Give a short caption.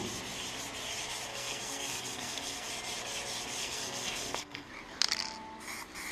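Hand sanding the edges of black-painted steel flat-bar table legs with abrasive paper, wearing the paint back for a distressed look.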